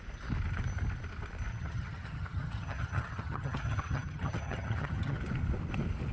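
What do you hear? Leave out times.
Mountain bike descending a dirt trail: tyres bumping over the ground with a constant clatter of quick knocks from the bike, over a steady low rumble.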